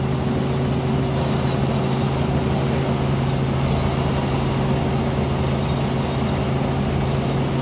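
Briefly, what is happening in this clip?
Robinson R44 Astro helicopter heard from inside the cabin in flight: a steady drone from its six-cylinder piston engine and rotors, with a constant low hum.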